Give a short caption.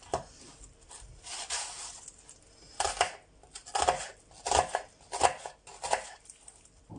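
Dry onion skin peeled and torn away by hand, rustling and crackling.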